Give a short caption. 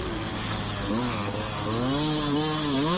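Dirt bike engine under riding load, its pitch rising and falling over and over as the throttle is opened and closed.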